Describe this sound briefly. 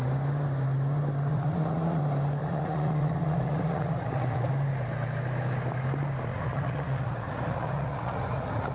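Off-road 4x4 racing engine running hard at high, nearly steady revs.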